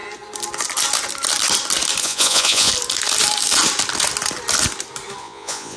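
Foil wrapper of a Pokémon trading card booster pack crinkling and tearing as it is ripped open by hand. It sounds for about four seconds as a dense crackle of sharp crinkles, then quietens near the end.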